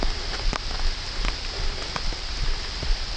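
Mountain bike rolling along a dirt singletrack: a steady hiss with scattered clicks and rattles from the tyres and bike over the trail.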